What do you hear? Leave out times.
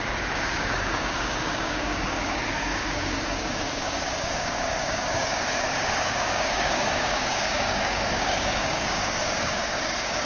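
Road traffic on a wet street: cars and city buses passing, their tyres hissing on the wet asphalt.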